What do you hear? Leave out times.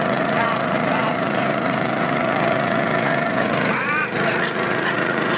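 Small boat engine running steadily at constant speed, a continuous even drone.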